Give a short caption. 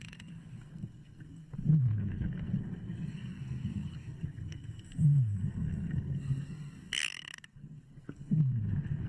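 Scuba diver breathing through a regulator underwater.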